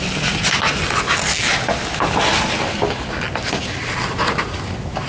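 Page of a hardcover picture book being turned: paper rustling and sliding, with a few soft taps.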